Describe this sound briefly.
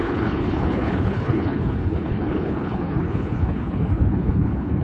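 Jet airliners on final approach. An Airbus A321's engines pass overhead and fade.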